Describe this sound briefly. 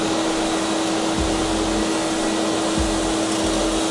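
Wieland VacPro 16 portable industrial vacuum running on one speed (a single 1.2 kW blower), its wand held to a pile of aggregate sand: a steady air rush with a steady hum, and irregular low thuds underneath.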